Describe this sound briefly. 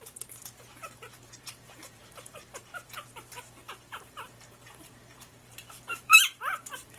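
Three-week-old Lhasa Apso puppies scrabbling and shuffling on fleece bedding.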